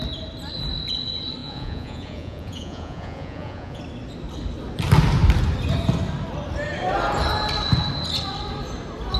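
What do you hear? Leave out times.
Volleyball rally in a large, echoing gym: the ball struck again and again in sharp hits.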